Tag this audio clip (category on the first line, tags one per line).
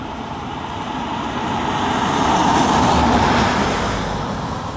Sound effects > Vehicles
field-recording
car
tampere